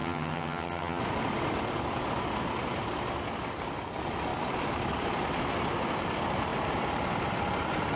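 Steady motor-vehicle engine drone with a few faint steady whine tones.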